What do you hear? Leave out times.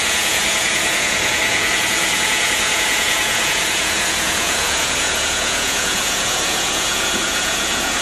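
Band sawmill running, its blade cutting lengthwise through a large mahogany log with a steady, noisy whine.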